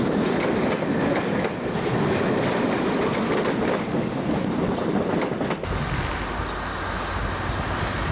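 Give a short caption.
British Rail InterCity passenger coaches rolling along the track at a platform: a steady rattle of wheels on rail with scattered clicks.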